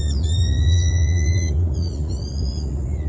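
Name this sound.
animal calls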